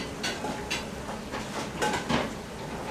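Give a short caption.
Busy kitchen background.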